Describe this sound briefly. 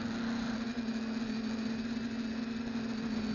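TBS Discovery–style quadcopter's brushless motors and propellers whining steadily in flight, picked up by the small keychain camera on the frame. The pitch wavers a little as the throttle changes.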